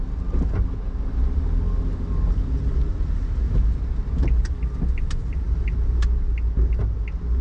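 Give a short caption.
Car driving slowly along wet city streets, heard from inside the cabin: a steady low rumble of engine and tyres on the wet road.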